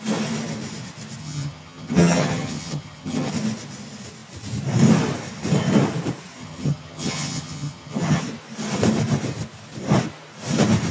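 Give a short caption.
A soft brush stroked slowly across a microphone's head, close up.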